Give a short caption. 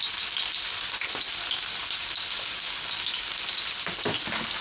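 Chopped onion and spring onion frying in hot oil in a wok.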